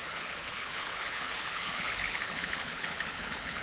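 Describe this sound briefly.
Lionel O-27 model trains running on three-rail track: a steady whir and rattle of motors and wheels on the rails.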